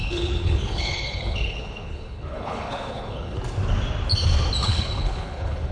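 Badminton doubles rally on a wooden sports hall floor: trainers squeaking in short high chirps as players move, thuds of footsteps, and sharp racket-on-shuttlecock hits, several of them in the second half. The sound echoes around a large hall.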